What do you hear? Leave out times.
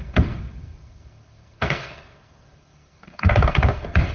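Flamenco percussion.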